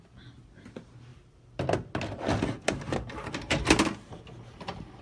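A VHS cassette being pushed into a Panasonic VCR: about one and a half seconds in comes a couple of seconds of clicking and clattering as the loading mechanism takes the tape in, loudest near the end of the burst, then only faint ticks.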